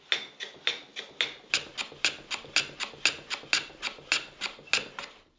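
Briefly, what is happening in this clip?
Hand plane shaving walnut on a shooting board, in three runs of quick, even strokes with short pauses between them.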